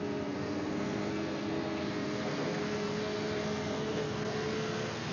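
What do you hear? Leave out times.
A motor vehicle's engine running loud and steady, with a few held engine tones under an even rushing noise.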